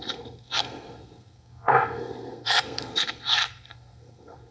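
AR-15 buffer being worked by hand: a sharp click just under two seconds in, then several short scraping and rubbing sounds of its parts.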